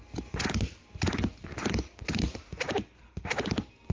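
A series of sharp, uneven taps very close to the microphone, roughly two a second, made as a homemade ASMR sound.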